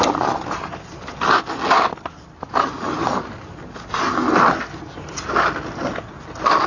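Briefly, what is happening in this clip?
Tire levers prying a bicycle tire's bead off the rim: irregular scrapes and rubbing with scattered clicks.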